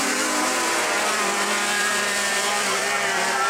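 Racing snowmobile engine held at high revs as the sled accelerates away, a steady high-pitched whine that sags slightly in pitch partway through.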